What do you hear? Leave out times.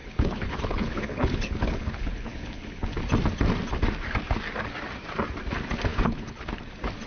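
Mountain bike riding over rough, rocky trail: a constant, irregular clatter of knocks and rattles from tyres, frame and chain hitting the ground, over a low rumble.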